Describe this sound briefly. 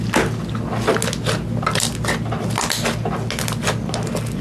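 Pearly clear slime mixed with eyeshadow being squeezed and kneaded by hand.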